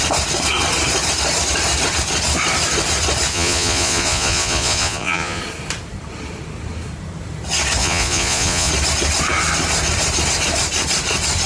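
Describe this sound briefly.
Hand-drill friction fire: a burdock spindle spun back and forth between the palms, grinding into a willow hearth board with a fast, steady rubbing.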